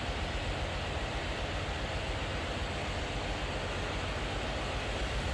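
Steady, loud din of a ship's engine-room machinery running, an even noise with a deep hum underneath.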